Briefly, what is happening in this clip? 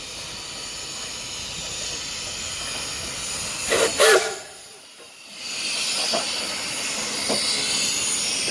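Steam locomotive running past with a steady hiss of steam and the sound of the train rolling.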